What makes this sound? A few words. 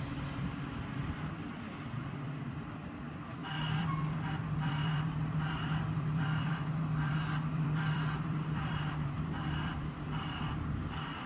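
excavator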